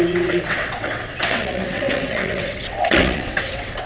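Table-tennis balls clicking against paddles and tables, several tables at once, in a large echoing hall with voices in the background. One sharp, much louder knock about three seconds in.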